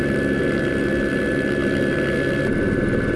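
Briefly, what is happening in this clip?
Steady engine noise: a dense low rumble with a constant thin high whine over it, hardly changing in pitch.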